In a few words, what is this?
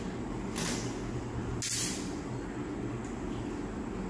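surgical instruments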